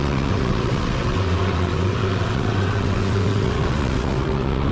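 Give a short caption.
Road traffic heard from a moving motorbike: a steady mix of engine and road noise.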